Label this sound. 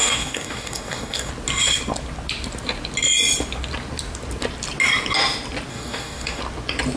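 fork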